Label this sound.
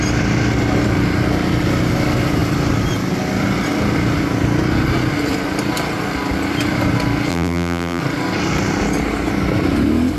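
buggy engine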